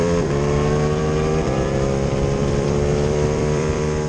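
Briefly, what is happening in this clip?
KTM 1290 Super Duke R V-twin at full throttle on track: the engine note climbs in steps as it shifts up through the gears, with wind rush on the onboard microphone filling the sound at top speed.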